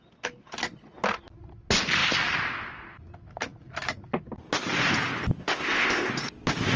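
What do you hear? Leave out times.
Suppressed .308 Winchester bolt-action rifle firing.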